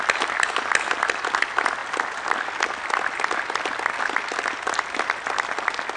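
Audience applauding, a dense patter of separate hand claps that goes on throughout.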